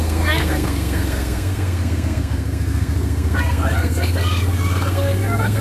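ATV engine running steadily at low road speed, a constant low drone with a slight rise in pitch just after the start.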